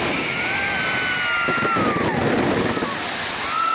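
Fireworks going off at close range: a loud, dense, continuous crackle and hiss of bursting shells and rockets, with long whistling tones gliding down in pitch.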